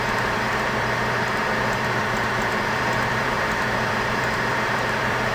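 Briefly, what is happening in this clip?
Steady low hiss with a faint hum: the microphone's room tone, with no distinct sounds.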